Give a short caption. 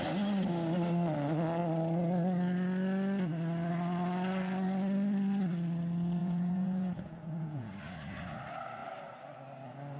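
Ford Fiesta RS WRC rally car's turbocharged 1.6-litre four-cylinder engine held at high revs, with brief steps in pitch at gear changes.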